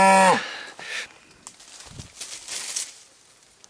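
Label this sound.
cow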